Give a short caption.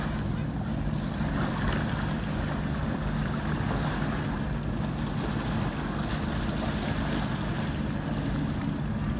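Steady low drone of a marine engine, with water washing and wind on the microphone.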